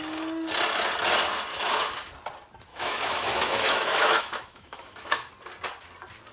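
Large plastic toy bulldozer giving a rapid mechanical buzzing rattle in two bursts of about a second and a half each, as it is pushed along a hardwood floor. A few sharp clicks and knocks follow.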